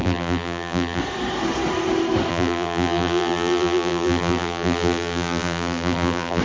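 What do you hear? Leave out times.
JR East E231 series electric multiple unit pulling out and accelerating past, its traction motors giving a rising whine as it gathers speed, with the wheels clattering steadily over the rail joints.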